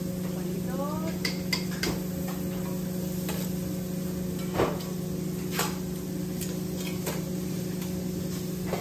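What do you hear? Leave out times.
Scattered metal clanks of tongs, a mesh strainer and aluminium pots being handled over a commercial grill.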